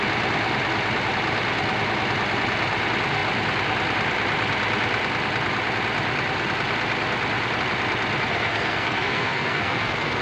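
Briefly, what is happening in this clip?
Intercity bus's diesel engine idling steadily, heard close to the open engine bay.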